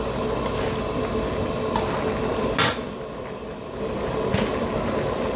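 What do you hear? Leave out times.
Squid and vegetables stir-frying in a steel wok, a steady sizzle under a constant hum, with a metal spatula scraping and tapping the pan now and then.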